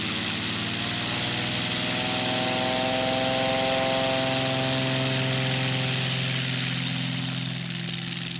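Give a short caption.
Fletcher FU24-950 agricultural plane's piston engine and propeller idling with a choppy sound.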